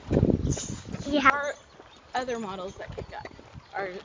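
Young children's voices talking in short bursts, with wind buffeting the microphone as a low rumble in the first second.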